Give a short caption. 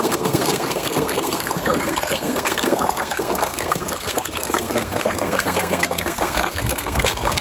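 A packed crowd of feeding carp churning at the water's surface. Continuous wet splashing and gulping as the fish jostle over one another with their mouths gaping open.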